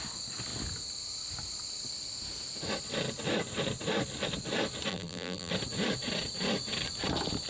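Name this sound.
insects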